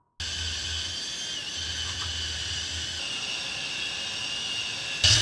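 Cordless angle grinder with a wire brush scouring rust, grease and old paint off a Series 1 Land Rover's steel rear differential housing: a steady high whine with rasping. It starts suddenly about half a second in and gets louder about five seconds in.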